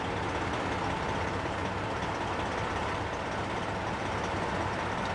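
Diesel engine of a stopped semi truck idling steadily.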